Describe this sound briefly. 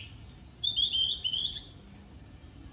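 A small songbird singing from a garden tree.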